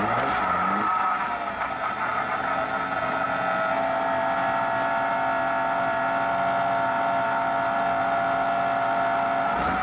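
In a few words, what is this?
race car engine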